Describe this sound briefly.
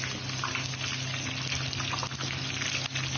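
Fish pieces frying in hot oil in a kadai, a dense sizzle full of small crackling pops.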